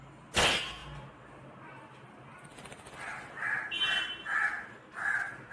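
A single sharp click about half a second in, then a rose-ringed parakeet's soft chattering murmurs, about five in a row, over the last three seconds.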